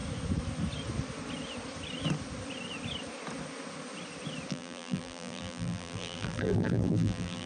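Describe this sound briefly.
Honeybees buzzing steadily around an opened top-bar hive as the combs are worked.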